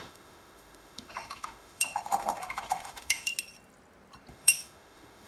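Small hard drawing tools being handled and set down on the desk: a few light clicks, a clattering rattle of clinks lasting about a second and a half, then one sharp click.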